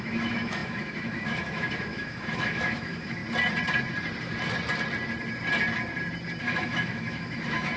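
Railway locomotive turntable rotating: a steady low mechanical running noise from the turning bridge, with a thin metallic squeal over it and occasional clanks, the loudest about three seconds in and again around five and a half seconds in.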